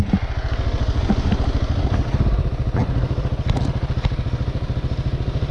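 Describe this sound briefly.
Trail motorcycle engine running steadily at low revs.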